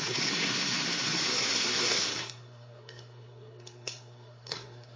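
Industrial twin-needle sewing machine stitching fast for about two and a half seconds, then stopping, its motor still humming at rest. A couple of sharp snips follow as scissors cut the threads.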